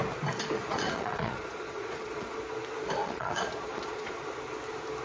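Dishes and kitchen utensils clinking and knocking against one another, as a handful of separate sharp knocks. The loudest come about a second in and again about three seconds in.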